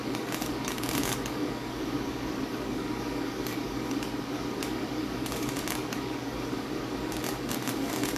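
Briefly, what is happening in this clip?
Solid-state Tesla coil running continuously at about 4.5 MHz with its plasma flame lit: a steady low electrical hum with a faint hiss, and occasional soft crackles scattered through.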